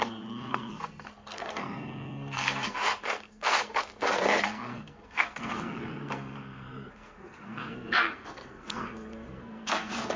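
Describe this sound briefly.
Shiba Inu puppies play-growling as they tug-of-war over a cloth, with short barks in between.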